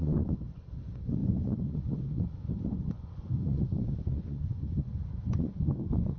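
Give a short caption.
Wind buffeting the microphone outdoors: an irregular, gusting low rumble that rises and falls throughout.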